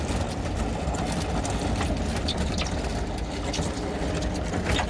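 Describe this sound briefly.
Kubota SVL95 compact track loader's diesel engine running steadily under work, with scattered knocks and clanks from the machine.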